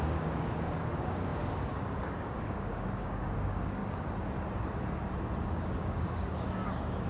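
Steady outdoor background noise: a low, even rumble with a faint hiss over it.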